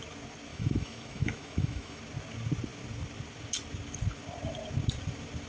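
A man chewing a mouthful of cheese close to the microphone: soft, irregular low mouth sounds with a few faint clicks.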